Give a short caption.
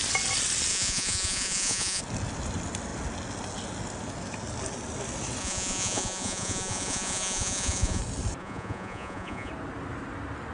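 A steak coated in herb butter sizzling as it fries in a hot pan.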